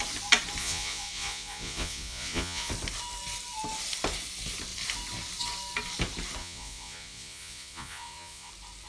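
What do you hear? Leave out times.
Popcorn kernels and melting chocolate sizzling in a hot nonstick pan while a spatula stirs and scrapes through them, with frequent sharp clicks of kernels and spatula on the pan.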